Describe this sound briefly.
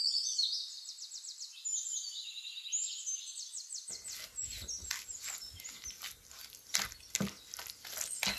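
Small birds chirping and singing.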